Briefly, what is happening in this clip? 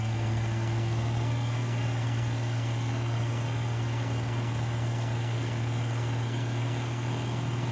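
Diesel engine of a hook-lift roll-on roll-off truck running steadily while it powers the hydraulic hook arm lifting and tipping a loaded bin.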